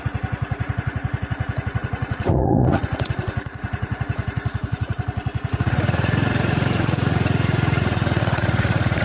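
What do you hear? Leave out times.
Small motorcycle engine running while riding on a dirt track.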